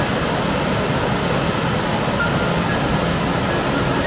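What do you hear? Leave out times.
Waterfall rushing in a steady, even hiss across all pitches.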